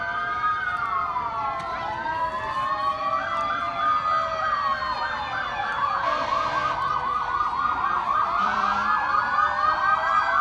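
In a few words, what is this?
siren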